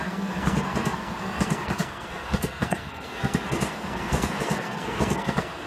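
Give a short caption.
A Seibu 20000 series electric train passing close by.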